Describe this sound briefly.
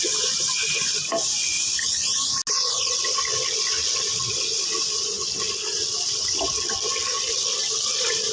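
Oil and masala sizzling in a clay pot over a wood fire as it is stirred with a wooden spoon.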